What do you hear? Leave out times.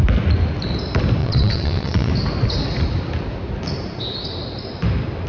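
A basketball bouncing on a hardwood court floor.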